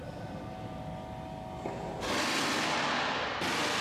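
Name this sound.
hiss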